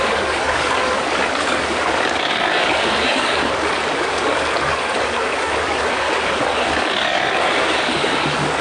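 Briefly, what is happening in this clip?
Steady rush of a small stream's flowing water, swelling a few times.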